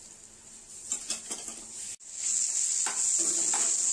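Peas in masala sizzling in a frying pan while a slotted spatula stirs and scrapes the pan. The sizzle grows louder after a brief break about two seconds in, with several scraping strokes.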